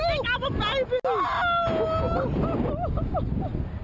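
Two slingshot-ride riders screaming and laughing in high-pitched cries without words, short yelps then one longer held shriek, over wind rushing across the microphone.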